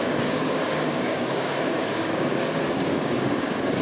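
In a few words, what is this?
race cars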